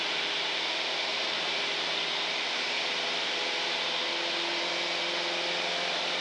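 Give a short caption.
Steady engine and propeller noise of a 1978 Cessna 172N in cruise, with its four-cylinder Lycoming engine, heard through the headset intercom as an even hiss with faint steady hums underneath. Nothing changes throughout.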